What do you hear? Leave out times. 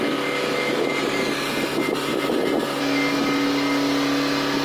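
An engine running steadily.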